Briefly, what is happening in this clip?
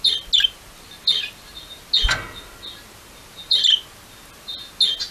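Budgerigars chirping.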